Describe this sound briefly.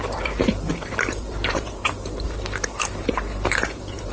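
Close-miked mouth sounds of someone eating chocolate ice cream: irregular wet lip smacks and chewing clicks.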